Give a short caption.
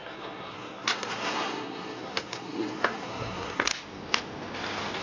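A large wok of boiling water hissing steadily, with several short sharp clicks and knocks as its metal lid is lifted off and greens are handled.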